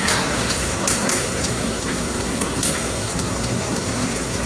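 Whole chicken sizzling in hot fat in a stainless-steel skillet on a stovetop burner: a steady frying hiss, with a few small clicks.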